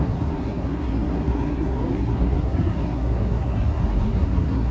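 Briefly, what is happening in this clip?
Cabin running noise of a Bombardier Innovia APM 300 people-mover car travelling along its concrete guideway.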